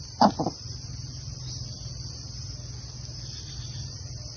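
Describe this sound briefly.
A steady high-pitched drone over a low hum.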